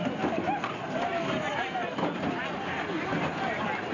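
A crowd of people's voices, loud and continuous, several shouting over one another at once.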